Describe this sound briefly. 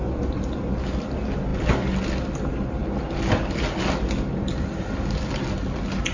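Close-up wet eating sounds from a saucy seafood boil: mussels being squished and eaten, with a few sharp clicks scattered through.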